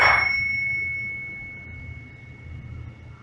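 Elevator chime: a bright ding struck twice in quick succession, its single tone ringing on and fading away over about four seconds.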